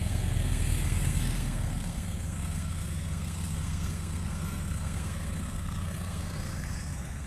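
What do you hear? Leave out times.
Light propeller aircraft engine, most likely the tow plane, droning.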